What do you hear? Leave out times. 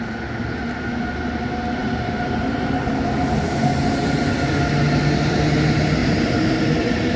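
DB Class 101 electric locomotive pulling away with an Intercity train.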